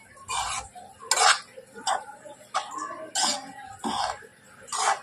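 Metal spoon scraping and knocking against a nonstick kadai while stirring a crumbly grated-paneer stuffing: about seven short strokes, a little more than one a second.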